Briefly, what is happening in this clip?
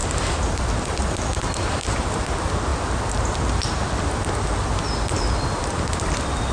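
Small wood campfire crackling under a hanging kettle, with scattered sharp pops over a steady low rumble and a few faint bird chirps.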